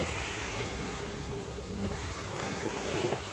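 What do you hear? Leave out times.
Small sea waves breaking and washing up the shore, surging louder a few times, with wind buffeting the microphone.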